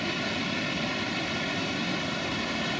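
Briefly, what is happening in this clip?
Waterfall pouring into its pool, a loud, steady rushing of water.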